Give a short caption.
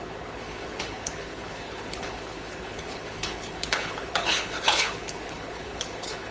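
A metal spoon clinking and scraping faintly against a stainless steel pan while it pushes wet yarn around in a dye bath.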